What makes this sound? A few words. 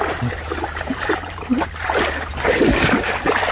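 water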